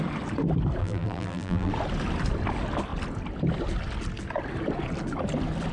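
Double-bladed kayak paddle strokes, the blades dipping and splashing in the water on alternate sides, irregular and about one every second or so, over the lapping of water against the hull.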